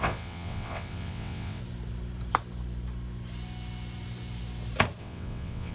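A steady low hum with a few sharp clicks or taps: a faint one about half a second in, a sharp one near the middle and the loudest about five seconds in.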